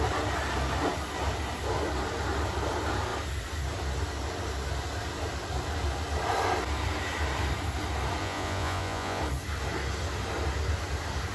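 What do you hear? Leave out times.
Hot-water pressure washer jet hissing as it blasts the metal engine and chassis of an old tractor, surging briefly now and then as the jet moves, over a steady low hum.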